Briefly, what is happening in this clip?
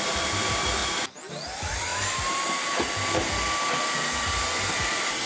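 Xiaomi Mi handheld cordless vacuum cleaner's brushless motor running with a steady high whine.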